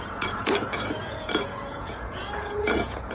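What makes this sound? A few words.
dishes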